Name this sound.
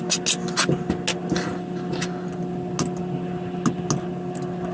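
sandpaper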